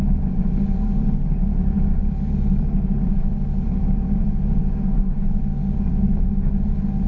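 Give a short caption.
Glastron GS205 bowrider's engine running steadily at cruising speed, a constant drone with a low rumble underneath as the boat runs across open water.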